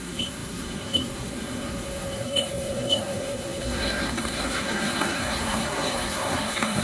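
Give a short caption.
A 2004 Haas Mini Mill CNC vertical machining center running: a steady hum with several whining tones. A few short high beeps sound now and then.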